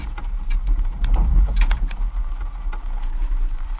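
Boat noise at sea: a strong, fluctuating low rumble with scattered sharp clicks and knocks, loudest about one and a half seconds in.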